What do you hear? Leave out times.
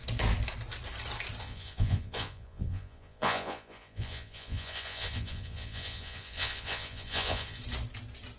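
Trading-card pack wrapper crinkling and being torn open by hand, with scattered sharp knocks and clicks as the pack and cards are handled.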